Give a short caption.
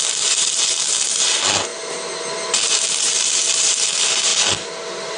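Stick (arc) welding with a SUZUKID WELD-ON140 welder and mild-steel rod.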